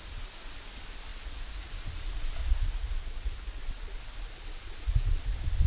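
Steady hiss of a thin waterfall spilling down a rock face and splashing into a pool. Low rumbles on the microphone swell about two and a half seconds in and again near the end.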